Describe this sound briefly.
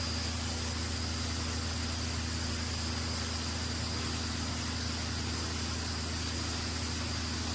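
Engines of a mobile tub-grinder wood shredder and a wheel loader running steadily: a constant low drone with a faint high whine above it.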